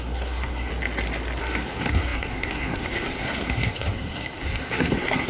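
Bicycle tyres rolling over a loose gravel road: a steady crunch of small stones with scattered clicks and rattles, over a low rumble.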